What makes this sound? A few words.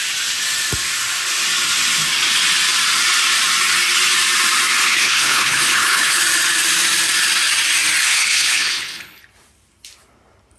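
model train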